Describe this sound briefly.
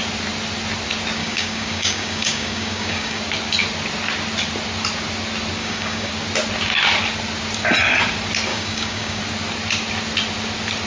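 Mouth sounds of someone eating boiled baby squid and rice with the fingers: scattered short wet smacks and clicks of chewing over a steady low hum.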